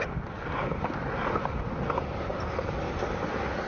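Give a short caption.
Skateboard wheels rolling on concrete, broken by repeated sharp clacks of the board popping, grinding ledges and landing.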